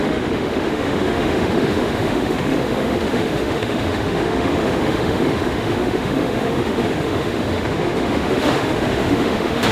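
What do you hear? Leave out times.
Light rain pattering with scattered taps and clicks.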